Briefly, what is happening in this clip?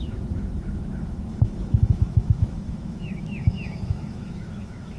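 Wild turkey toms gobbling across an open field, with songbirds singing short repeated phrases and trills throughout. A scatter of sharp low knocks, the loudest sounds, comes at irregular intervals over a steady low rumble.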